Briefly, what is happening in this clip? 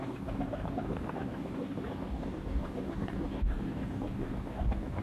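Small sailing yacht's engine running steadily at low revs as the boat motors away, slowly growing fainter.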